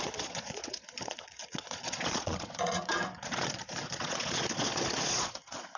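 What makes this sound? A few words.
packaging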